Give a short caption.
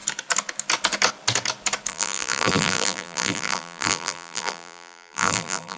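Typing on a computer keyboard.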